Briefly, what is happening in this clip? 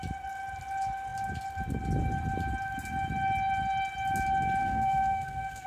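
Outdoor tornado warning siren sounding one steady tone, a sign that a tornado warning is in effect.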